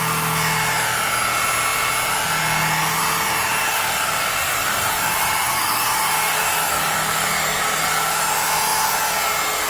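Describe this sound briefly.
Rotary polisher with a wool pad running steadily, buffing compound into a GRP gelcoat panel.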